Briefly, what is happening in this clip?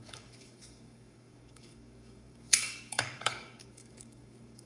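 Glittered EVA foam handled and pressed together while hot glue sets: faint rubbing and ticks.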